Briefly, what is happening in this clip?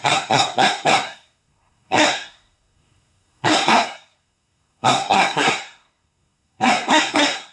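Barking in short bursts: a quick run of about six barks.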